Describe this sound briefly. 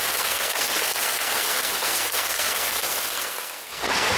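Heavy rain falling as a steady hiss.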